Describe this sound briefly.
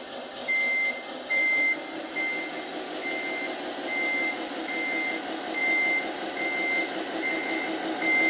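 Servonaut sound module in a Tamiya Scania RC truck playing a Scania V8 engine sound through its small speaker while the truck reverses.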